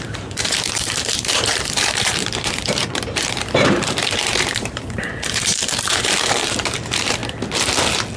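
Trading card pack wrappers crinkling and tearing as packs are ripped open and handled, in several rustling bursts that die away near the end.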